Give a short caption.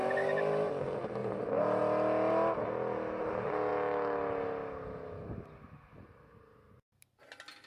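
Holden VE Commodore SS 6.0-litre V8 through an Xforce Varex exhaust with its valve wide open, accelerating hard through the gears.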